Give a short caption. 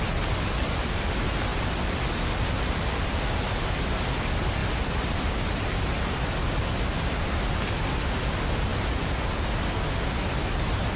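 Heavy rain falling steadily: an even, unbroken hiss with a low rumble underneath.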